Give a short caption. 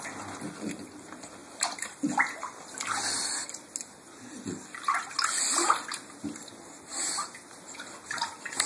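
Shallow bathwater sloshing and splashing in a bathtub as a French Bulldog moves about in it, on and off and uneven.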